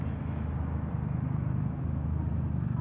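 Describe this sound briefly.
Domestic cat purring steadily, close to the microphone.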